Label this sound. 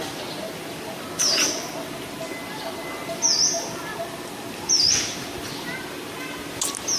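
bird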